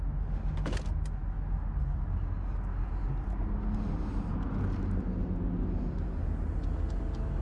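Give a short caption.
Semi truck diesel engine idling steadily.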